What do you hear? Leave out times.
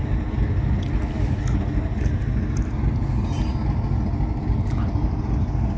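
Heavy diesel engine running steadily, a low even rumble with no change in pitch, with a few faint clicks over it.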